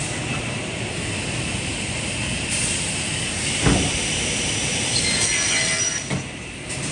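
Holzma HPP 350 beam saw running: a steady mechanical noise with brief hisses, a sharp knock about three and a half seconds in and a softer knock near the end.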